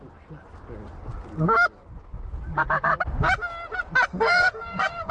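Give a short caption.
Canada goose honks.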